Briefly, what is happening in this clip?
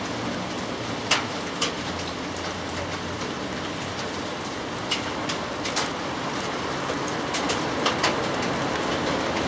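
Steady rain falling.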